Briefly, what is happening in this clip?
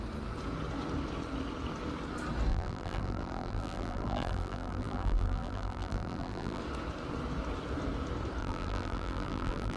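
Fish moqueca simmering in a clay pot on a gas burner: a steady, low bubbling hiss, with a few faint taps as onion, tomato and pepper slices are laid in.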